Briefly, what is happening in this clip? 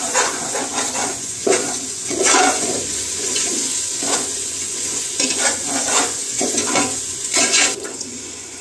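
Metal ladle stirring and scraping biryani masala in an aluminium pressure cooker, with irregular scrapes and clinks against the pot over the masala sizzling in oil.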